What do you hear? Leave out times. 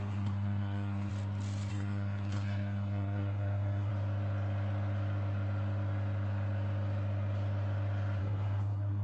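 Loud, steady machine hum at one unchanging pitch, with scattered light knocks and rattles on top.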